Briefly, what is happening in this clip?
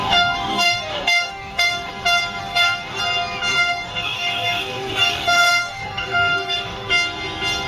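Many car horns honking in celebration.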